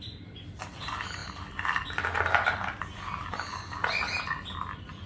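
Soaked chickpeas being tipped and scraped out of a bowl onto a plate of soft food: uneven spells of soft rattling and sliding.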